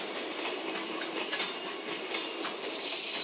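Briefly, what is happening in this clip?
Container flatcars of a freight train rolling past: steady rumble and clatter of wheels over rail joints.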